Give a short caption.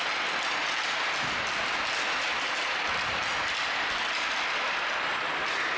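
Steady applause, an even clatter of many hands that holds at one level throughout.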